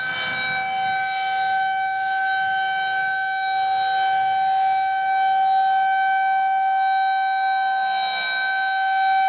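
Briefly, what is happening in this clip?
Federal Signal 2001-SRNB 12-port electromechanical civil defense siren sounding a steady, unchanging tone during a test. The loudness swells and dips slightly as the rotating horn turns.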